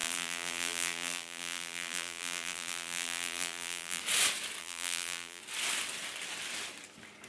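Sheets of tissue paper rustling and crinkling as hands unfold and lift them, loudest about four and a half seconds in.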